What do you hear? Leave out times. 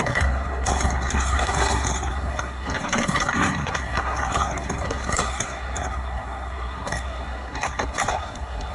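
RidgeMonkey Choppa boilie chopper worked through a bucket of halved 15 mm boilies: irregular sharp clicks and knocks of the plastic tool, with the rattle and scrape of the baits against it and the bucket. A steady low rumble runs underneath.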